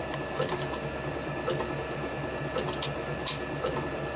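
Small metal drill bits clicking and rattling in a plastic drill-bit case as fingers pick through them, a handful of short sharp clicks, over a steady motor hum with a faint whine.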